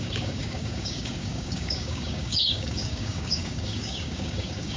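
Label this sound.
waterfall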